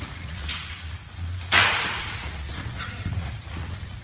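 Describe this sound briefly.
A barrel-racing mare galloping the barrel pattern on arena dirt, her hoofbeats falling in a quick, uneven run of low thuds as she drives between and turns around the barrels.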